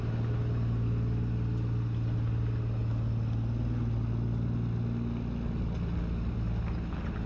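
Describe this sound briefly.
Straight-piped Kenworth C500's diesel engine pulling a loaded trailer at low speed.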